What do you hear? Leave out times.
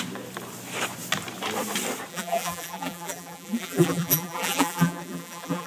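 A golden retriever and a cat play-fighting close up.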